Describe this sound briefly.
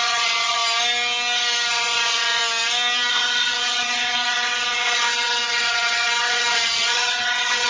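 Vityaz VMR-12 cordless oscillating multi-tool running with a steady buzzing whine as its blade works against a plastered wall, its pitch dipping now and then.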